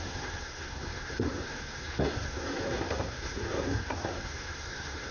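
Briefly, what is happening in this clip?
A long wooden spoon stirring and scraping a thick sesame-and-hazelnut paste (zrir) in an aluminium pot, with irregular knocks of the spoon against the pot over a steady faint hiss.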